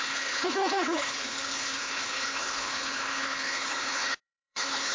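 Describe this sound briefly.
Handheld hair dryer blowing steadily, a rushing air noise with a steady motor hum.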